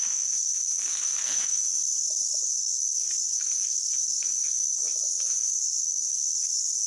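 A loud, unbroken insect chorus drones at a steady high pitch. Scattered faint rustles and ticks sound underneath it, briefly louder about a second in.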